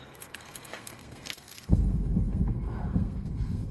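Light clicks and rustling from handling, then about halfway through a sudden switch to a steady low rumble inside a car's cabin.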